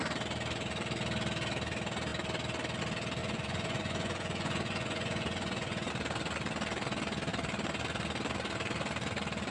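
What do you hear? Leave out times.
The engine of a motorized outrigger fishing boat (bangka) running steadily under way.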